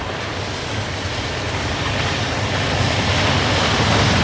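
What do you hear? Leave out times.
Skoda Superb Sportline driving past on a snow-covered road: a steady rush of tyre and engine noise that grows louder as the car approaches.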